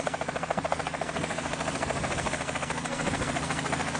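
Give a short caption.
Small helicopter running with its rotor turning.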